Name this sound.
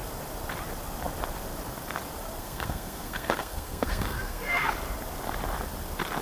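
footsteps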